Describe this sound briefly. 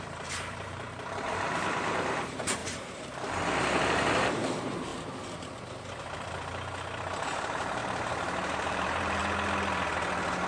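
Diesel engine of a Mitsubishi cargo truck running at low speed as the truck crawls over a rutted dirt track, its note swelling and easing with the ground.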